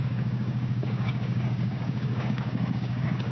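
A horse's hooves striking arena dirt, heard faintly, over a steady low hum.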